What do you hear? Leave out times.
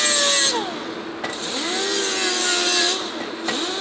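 Power tool working titanium exhaust tubing in about six bursts, its pitch dipping and rising as it is pressed into the work.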